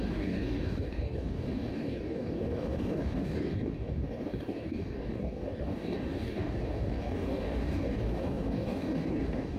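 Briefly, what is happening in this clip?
A freight train of tank cars, lumber flatcars and covered hoppers rolling steadily past close by: a loud, continuous rumble and clatter of steel wheels on the rails.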